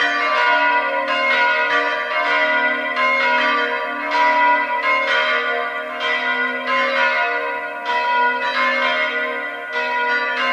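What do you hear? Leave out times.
Three electrically swung church bells (D4 cast by Bizzozero 1764, C4 by Comerio 1858, B3 by De Antoni 1975) ringing together in a full peal, their strikes overlapping in an uneven rhythm with the tones ringing on between them. The full peal is the call to Sunday Mass.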